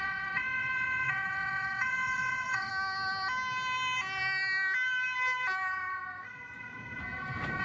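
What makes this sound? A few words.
ambulance siren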